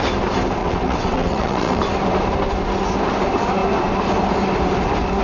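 Vintage electric trolley car running along its track, heard from inside the car: a steady rumble of wheels on rails with a low hum and a few faint clicks.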